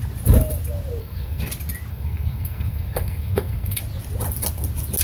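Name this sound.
quail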